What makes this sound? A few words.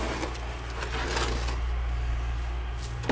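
footsteps and handling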